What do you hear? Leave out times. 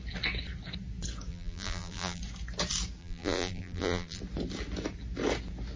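A person chewing a mouthful of sushi: irregular crunching and clicking.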